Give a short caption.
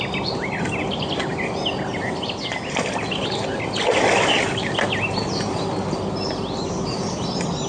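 Several small birds chirping and singing over a steady, faint outdoor background noise, with a few soft knocks along the way.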